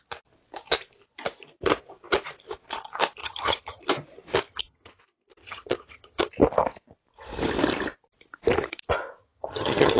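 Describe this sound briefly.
Close-miked eating: gulps and slurps of cold soba broth drunk straight from a tipped bowl, with crisp crunching and chewing of a pickled radish slice in between.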